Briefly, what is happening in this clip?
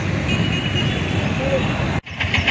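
Outdoor roadside ambience.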